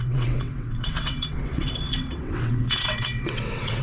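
Scattered light metallic clinks and rattles as a small-engine overhead-valve cylinder head and its parts are handled, heard over a steady low hum.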